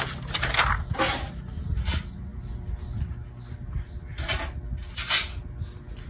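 A sheet of printer paper rustling and crinkling in several short bursts as it is handled, over a low steady rumble.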